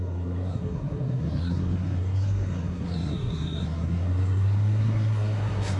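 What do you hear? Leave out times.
Toyota LandCruiser 100 Series four-wheel drive on the move: a steady low engine drone with road noise.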